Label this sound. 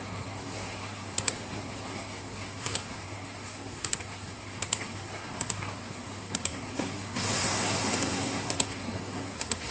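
button click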